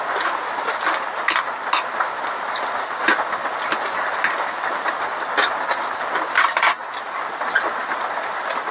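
Irregular sharp clicks and clinks of cutlery on a plate during a meal, over a steady hiss.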